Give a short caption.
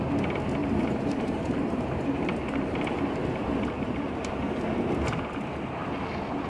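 Steady road and wind noise of a car driving at highway speed, heard from inside the car.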